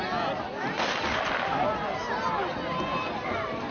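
Starter's pistol firing once about half a second in to start a footrace, its report trailing off in an echo over steady crowd chatter from the stands.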